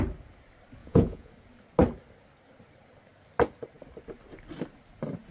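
Three heavy chopping blows about a second apart, followed by a few lighter knocks and taps.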